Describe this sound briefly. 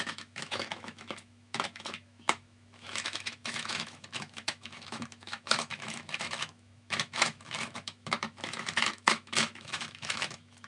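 Irregular small clicks, taps and rustles of paint tubes, caps and a brush being handled on a plastic palette and wooden table.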